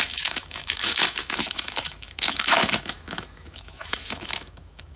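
Foil Pokémon card booster pack being torn open by hand, the wrapper crinkling and ripping loudly for about three seconds. Fainter rustling follows as the cards are pulled out of the torn pack.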